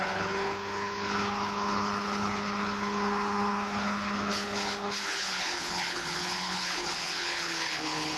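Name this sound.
grass chopper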